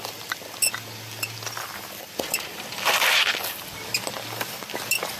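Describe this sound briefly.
Toyota 4Runner crawling slowly over a rocky off-road trail: a low engine drone comes and goes under frequent clicks and crunches of gravel and rock under the tyres.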